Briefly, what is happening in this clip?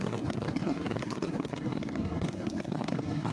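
Fireworks display going off without a break: a dense stream of rapid pops and bangs from bursting shells.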